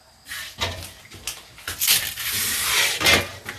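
Skin being peeled by hand off ryukyu (hasuimo, taro-like stalks): about four sharp tearing strokes roughly a second apart, the last with a brief squeak.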